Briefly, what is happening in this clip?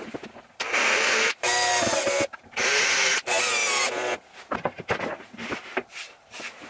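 Workshop tool and board handling: wooden knocks, scraping and short buzzing bursts.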